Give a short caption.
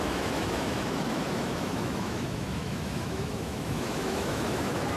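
Ocean surf breaking and washing over a rock shelf: a steady rush of waves.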